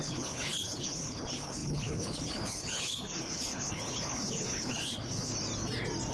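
Many caged birds chirping and twittering at once, a dense, continuous high chatter with a few louder calls standing out. The sound drops out for an instant about two-thirds of the way through.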